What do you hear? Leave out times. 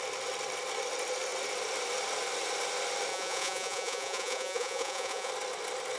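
Inland DB-100 diamond band saw running steadily with no load on a bench test, its motor and blade spinning freely without water or any cutting.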